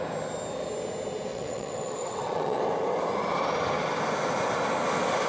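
RC model jet's turbine engine running with a high whine over a rushing exhaust. About two seconds in, the whine rises in pitch and the sound grows louder as the turbine spools up.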